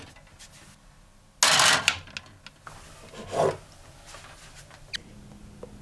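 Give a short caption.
Household objects being handled in a kitchen cabinet: two short scraping or sliding noises that fade quickly, a softer knock.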